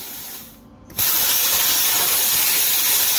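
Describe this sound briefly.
Plasma cutter cutting metal under a car: a loud hiss of the arc and air, fired in three bursts. After each of the first two, it falls to a quieter air hiss before stopping.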